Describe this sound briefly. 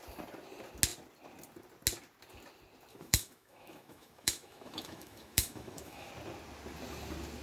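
Side cutters snipping the tails off plastic zip ties, about ten sharp snaps spaced irregularly, with rustling and handling of plastic-coated wire mesh in between.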